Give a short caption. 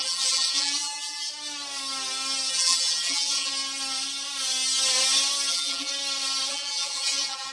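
An electric power tool running continuously with a steady whine.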